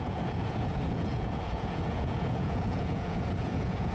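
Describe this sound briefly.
Athens Metro Line 1 (ISAP) 11th-generation electric train running at speed: a steady rumble of wheels on rail.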